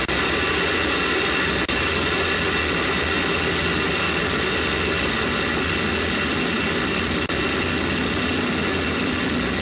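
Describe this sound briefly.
Space Shuttle solid rocket booster burning during ascent, picked up on the booster itself.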